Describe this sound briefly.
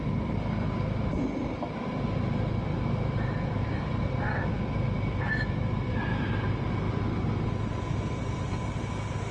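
A steady low mechanical rumble with a faint high whine.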